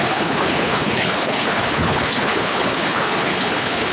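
Felt-tip marker writing on flip-chart paper: faint, irregular scratchy strokes as words are written out.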